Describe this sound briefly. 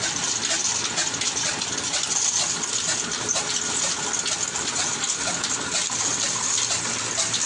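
Old Ruston Hornsby stationary diesel engine running steadily, its big flywheel and flat belt drive turning, giving a continuous mechanical clatter and hiss.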